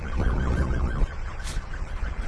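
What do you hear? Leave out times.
Police siren sounding with a fast warble, heard from inside a moving car over loud engine and road rumble.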